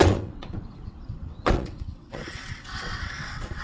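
Renault Kangoo's rear barn doors slammed shut, one and then the other, two solid thuds about a second and a half apart. A fainter bird call follows in the background.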